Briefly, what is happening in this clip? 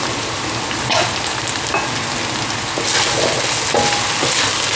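Crumbled tempeh and chili-shallot paste sizzling in hot oil in a wok while a wooden spatula stirs and scrapes, with irregular sharp knocks of the spatula against the pan.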